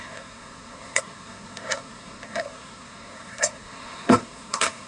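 Irregular light taps and clicks from handling card and papercraft pieces on a work surface. A louder knock comes a little past four seconds in, and a smaller one half a second later.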